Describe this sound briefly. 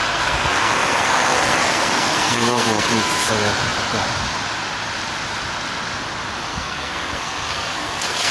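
Road traffic passing on a wet, slushy road: a steady rush of tyres and engines from cars and a van going by.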